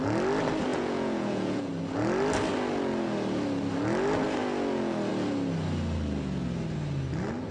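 A car engine revving again and again. Each rev climbs quickly and then slides down slowly, about every two seconds, with no pause between them.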